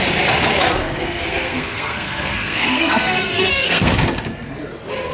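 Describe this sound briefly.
Door hinges squealing in a wavering, high-pitched creak as the shop's front door swings open.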